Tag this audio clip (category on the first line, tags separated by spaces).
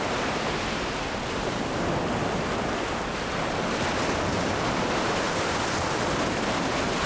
Soundscapes > Nature
Sea Sea-Water-Wave Water Wave